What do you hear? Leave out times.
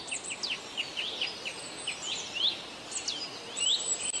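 Several songbirds singing together: a dense chorus of short chirps, quick falling notes, trills and brief whistles.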